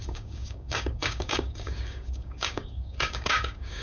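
A deck of oracle cards being shuffled by hand: a string of short, crisp, irregular card snaps, the loudest a little past three and a half seconds in.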